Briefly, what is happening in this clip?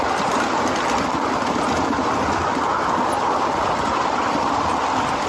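Steady rolling noise of a 7.5-inch gauge live steam train's cars running along the rails, heard from aboard a riding car, with a few light clicks.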